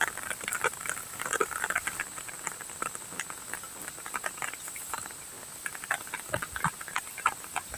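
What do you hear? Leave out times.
Footsteps on wet gravel and stones.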